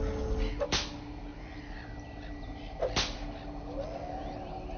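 Two sharp gunshot cracks, about two seconds apart, each with a short ring after it.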